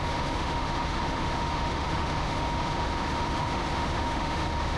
Sound effects > Vehicles
A bus idling in Tampere, Finland. Recorded with OnePlus Nord 4.
bus, vehicle